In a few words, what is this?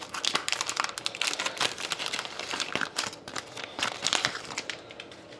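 card wrapper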